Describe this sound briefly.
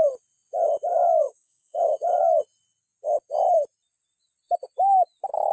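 Spotted dove (tekukur) cooing.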